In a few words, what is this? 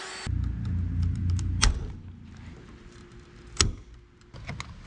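power tools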